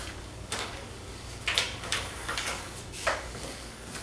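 A series of about half a dozen light clicks and knocks from a plastic hard drive sled being handled at a computer case's drive cage.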